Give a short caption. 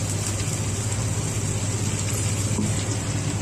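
A flat spatula stirring and scraping spices through melted butter in a nonstick pan, with a light sizzle and scattered sharp taps of the spatula against the pan. A steady low hum runs underneath.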